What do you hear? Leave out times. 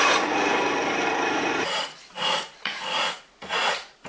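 A small electric saw with a thin blade runs and cuts through a wooden strip.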